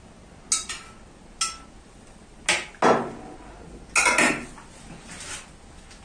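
A metal spoon clinking and knocking against a small metal pot and a metal baking tray as oil is spooned onto the tray. There are several sharp clinks, the loudest about three seconds in, and a quick cluster about four and a half seconds in.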